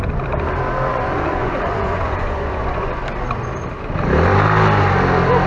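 Motor scooter engine running at low speed just ahead, then revving up louder about four seconds in as it pulls away, over general street noise.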